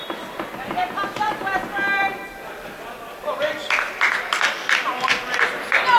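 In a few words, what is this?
crowd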